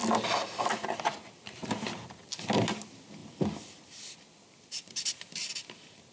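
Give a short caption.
Writing on paper in short, scratchy strokes.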